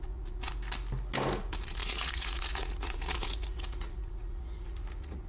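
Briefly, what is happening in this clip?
Foil wrapper of a hockey card pack crinkling as it is torn open and the cards are pulled out.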